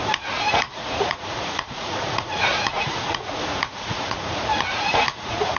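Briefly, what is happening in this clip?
Hand hammer striking red-hot iron on an anvil, forging an iron nail.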